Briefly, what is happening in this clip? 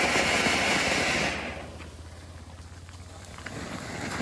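Ground fountain fireworks (flower pots) spraying sparks with a steady rushing hiss.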